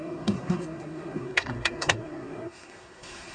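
Handling noise from a small plastic container: a few sharp clicks and knocks, the loudest in a quick cluster about halfway through. They sit over a steady hum that cuts off suddenly near the end.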